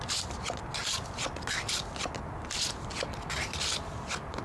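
Playing cards being handled and dealt onto a wooden tabletop. It is a quick, irregular run of crisp card snaps and short slides.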